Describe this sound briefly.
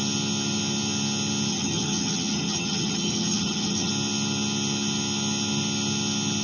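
CR318 PRO common rail injector test bench running a test: its electric pump drive and high-pressure pump hold the injector at 100 MPa, making a steady hum with many whining tones.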